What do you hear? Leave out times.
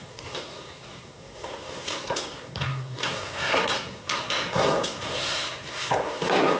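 A strip of wallpaper rustling and crackling as hands slide and press it flat against the wall, in a series of irregular short rustles and scrapes.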